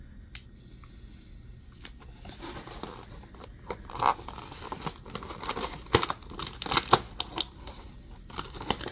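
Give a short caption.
Shiny plastic wrapper around a small toy figure being torn open and crumpled by hand.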